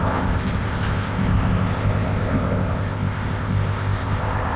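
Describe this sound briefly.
Steady outdoor rumble of distant engine noise, with low buffeting on the microphone.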